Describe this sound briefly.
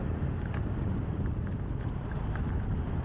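Steady rumble of city road traffic heard from a moving bicycle on a busy street.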